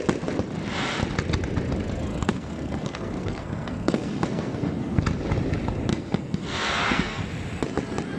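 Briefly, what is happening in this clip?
Fireworks going off in a continuous barrage: a dense run of irregular cracks and bangs over a low rumble.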